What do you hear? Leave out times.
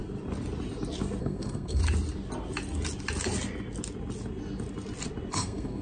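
Wooden rolling pin rolling naan dough on a plastic cover over a chapati board: soft rubbing and crinkling of the plastic, with a few sharp clicks.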